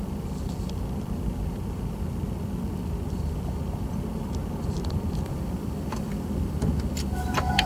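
A steady low rumble, then a run of sharp clicks over the last two seconds as the Honda e's electrical system powers up, with a steady tone setting in just before the end.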